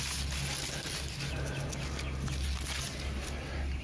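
Pea vines and leaves rustling and crackling irregularly as a hand parts the foliage, over a steady low hum.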